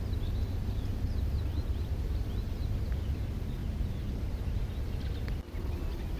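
Small birds singing and chirping in the dusk chorus: many short high notes and quick glides, over a steady low rumble. About five and a half seconds in, the sound dips briefly and there is a short knock.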